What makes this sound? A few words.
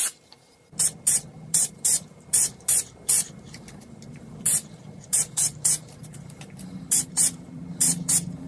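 spray can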